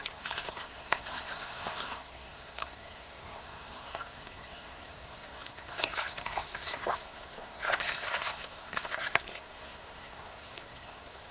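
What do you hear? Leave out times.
Shallow muddy water splashing and sloshing in irregular bursts as someone wades through it and gropes by hand for fish. A faint, steady high tone runs underneath.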